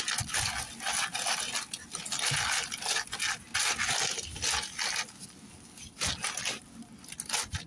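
Plastic slow-cooker liner crinkling and rustling as gloved hands press and turn raw cubed steak to work the seasoning in, in irregular bursts that ease off after about five seconds apart from a few sharp rustles.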